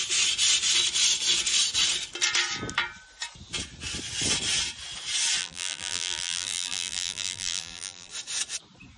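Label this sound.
brush scraping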